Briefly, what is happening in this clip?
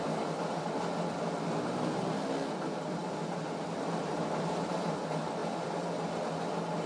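Diesel injection pump test bench running steadily, driving an Isuzu 4JB1 injection pump during calibration: a constant mechanical running noise with a steady hum.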